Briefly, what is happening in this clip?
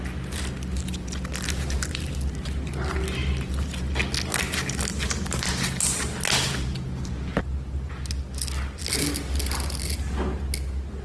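Hands squeezing and stretching glossy glitter slime, giving a run of sticky clicks, crackles and small pops.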